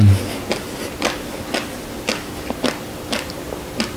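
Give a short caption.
Close-miked mouth and breath sounds from a man with his mouth burning from the Paqui One Chip Challenge chip: short puffs of breath blown out through pursed lips, scattered small mouth clicks and chewing.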